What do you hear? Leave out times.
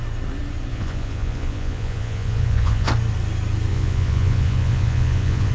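Steady low rumble of a car driving, with a few faint clicks.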